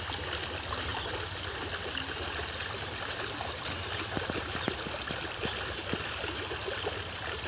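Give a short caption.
Water trickling steadily in a small creek.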